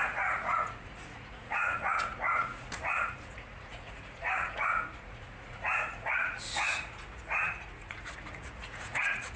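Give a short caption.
Belgian shepherd puppy barking.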